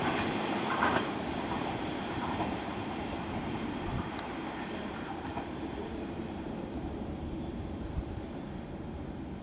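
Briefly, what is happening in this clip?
The 413-series electric multiple unit of the 'Ichimansanzenshaku Monogatari' sightseeing train running along the station track.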